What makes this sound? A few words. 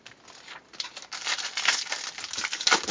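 foil wrapper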